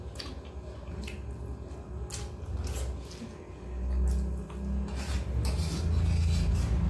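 Fingers mixing and scraping rice on a stainless steel plate: repeated light clicks and rubs. Underneath runs the steady low hum of an electric motor, with a louder low rumble in the second half.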